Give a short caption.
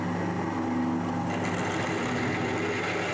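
Pillar drill running with a 10 mm twist drill boring through a steel plate.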